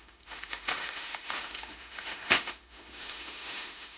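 Plastic bags crinkling and rustling as they are handled, with one sharp, louder crackle about two and a half seconds in.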